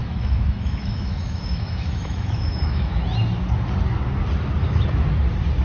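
Outdoor park ambience: a steady low rumble with a few faint, short bird chirps.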